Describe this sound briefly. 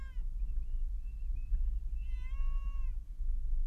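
Steady low rumble of a car driving, heard from inside the cabin.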